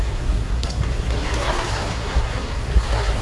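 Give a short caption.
Ocean surf: waves washing in and drawing back, rising and falling in several slow swells over a steady low rumble.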